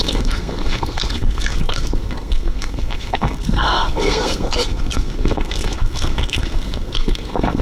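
Close-miked eating sounds of a person biting and chewing soft meat covered in minced garlic and chili sauce. Many short sharp mouth clicks and smacks come in quick irregular succession throughout.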